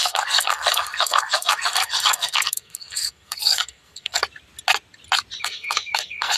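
Steel spoon stirring food colouring into a milky ice-cream cream in a paper bowl: quick scraping and clinking of the spoon against the bowl for about three seconds, then slower, scattered taps.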